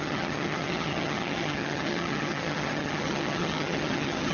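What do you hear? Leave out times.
Taiwan Railway Tze-Chiang express train pulling out of an underground station platform.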